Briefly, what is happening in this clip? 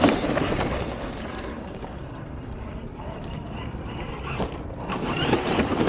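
Scale RC crawler trucks driving over loose shale and stones: tyres crunching and rocks scraping and rattling.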